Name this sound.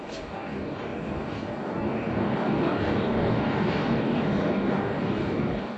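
train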